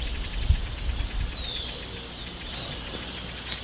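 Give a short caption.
Rural outdoor ambience: birds giving short falling chirps over a steady high insect buzz.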